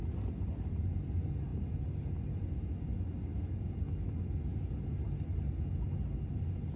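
Cabin noise of a Boeing 737-900 taxiing after landing: a steady low rumble and hum from the idling engines and the rolling airframe.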